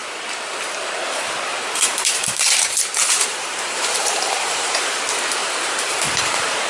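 A quick cluster of sharp wooden cracks and clicks about one and a half to two and a half seconds in, from dry sticks being handled and knocked against each other, over a faint steady hiss.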